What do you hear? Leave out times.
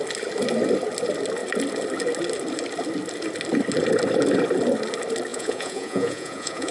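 Underwater sound on a coral reef: a steady fine crackle of many small clicks, typical of reef snapping shrimp. Over it come three bubbling rushes of scuba regulator exhaust bubbles.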